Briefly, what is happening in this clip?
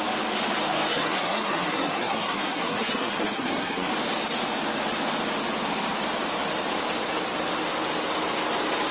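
Inside a Scania CN94UA OmniCity articulated city bus under way: steady engine and road noise with occasional clicks and rattles.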